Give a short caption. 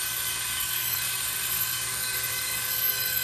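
Rotary tool on a flexible shaft running at a steady high whine as its bit carves an indent into a Micarta knife scale.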